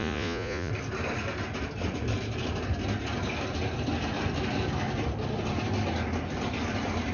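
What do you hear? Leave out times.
Busy street ambience dominated by a vehicle engine idling steadily, a low hum under the general bustle of the street.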